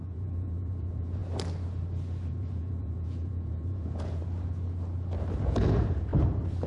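Martial-arts grappling on a mat: the swish of cotton uniforms early on, then the heavy thud of a body taken down onto the mat about five and a half seconds in, with a smaller thud just after, over a steady low hum.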